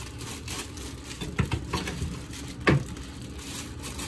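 Plastic bag crinkling and rustling as a bunch of fresh coriander is handled in it, with scattered light clicks and one sharp click about three seconds in.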